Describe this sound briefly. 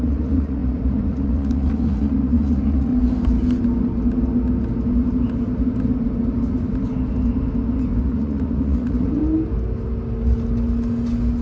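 Cabin sound of an Airbus A220-100 taxiing: a steady rumble under the hum of its Pratt & Whitney PW1000G geared turbofan engines.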